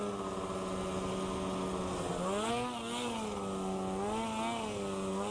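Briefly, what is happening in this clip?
Snowmobile engine run hard at high revs, its pitch rising and falling again and again as the throttle is worked while the sled crosses broken ice and open water.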